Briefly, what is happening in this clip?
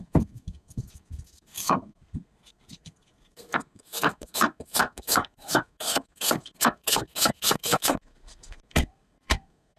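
Chef's knife slicing raw unpeeled potatoes into thin rounds on a wooden cutting board.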